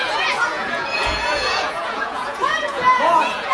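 Wrestling-show crowd chatter: many spectators talking and calling out over one another, with a brief low thump about a second in.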